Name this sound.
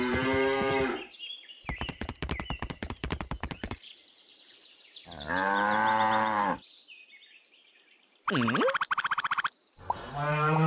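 cow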